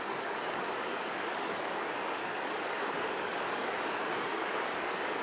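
Wind blowing steadily through conifer trees, an even hiss that holds at one level.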